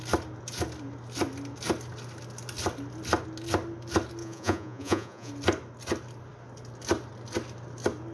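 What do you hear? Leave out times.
Chef's knife chopping a leafy vegetable on a plastic cutting board.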